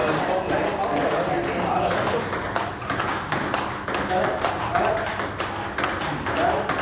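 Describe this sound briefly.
Table tennis ball rallied forehand to forehand: a steady run of sharp clicks as the ball strikes the paddles and bounces on the table. Voices talk in the background.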